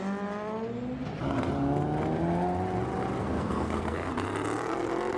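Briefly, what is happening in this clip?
Rallycross race car engines accelerating hard.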